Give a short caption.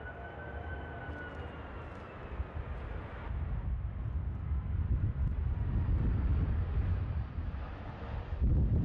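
Airbus A330-243 airliner on final approach, its Rolls-Royce Trent 700 turbofans running with a high, gently wavering whine over a deep rumble.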